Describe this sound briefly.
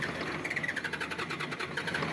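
Starter motor cranking an Isuzu 6BG1 six-cylinder diesel engine that does not fire.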